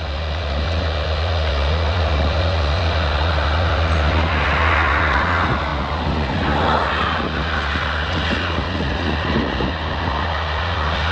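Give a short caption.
Fendt 930 Vario tractor's six-cylinder diesel engine running steadily under heavy load as it pulls a multi-furrow reversible plough through heavy soil, its sound swelling at times.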